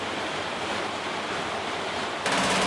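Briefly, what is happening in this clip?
Wooden screw crane of a grist mill creaking loudly as its screw is turned to lift the runner millstone off the bedstone.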